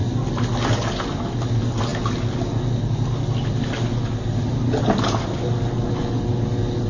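Colormaq Pioneer tanquinho (semi-automatic washing machine) agitating a load of clothes in soapy water: churning, sloshing water with splashes over a steady low hum.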